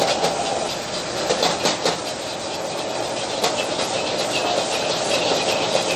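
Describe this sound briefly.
Egg fried rice being stir-fried in a wok over a gas burner: a steady hiss of frying.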